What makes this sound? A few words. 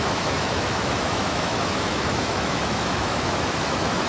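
waterfall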